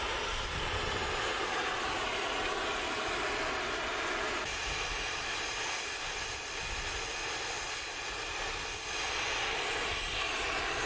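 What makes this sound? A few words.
gas torch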